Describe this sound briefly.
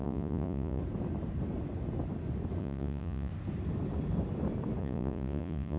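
Intermodal freight train cars rolling past at close range: a steady, even noise of steel wheels on the rails.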